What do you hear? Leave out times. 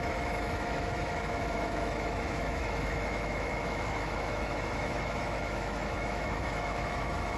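Ditch Witch RT115 Quad tracked tractor's diesel engine running steadily under load while its plow cuts into the turf and pulls in water pipe, with a steady whine over the engine.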